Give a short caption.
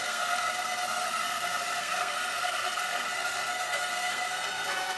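Record Power BS400 bandsaw cutting straight through a block of wood, with a loud, steady whine and hiss. This is the test cut after fitting and setting up the blade, tension and guides.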